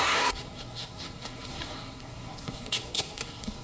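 Electric hair trimmer buzzing at the face, switched off about half a second in. Then a few faint clicks and light scrapes from the barber's tools, about three seconds in.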